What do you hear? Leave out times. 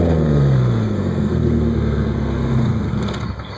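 BMW E36 exhaust as the engine's revs fall back from a blip and settle to a steady idle.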